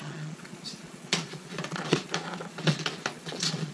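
A cardboard shipping box being handled and opened by hand: irregular light taps, scrapes and clicks, the sharpest about a second in and several more in the second half.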